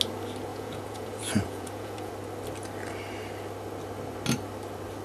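A few light clicks and taps from oscilloscope probes and clip-on test leads being handled and attached, over a steady low hum.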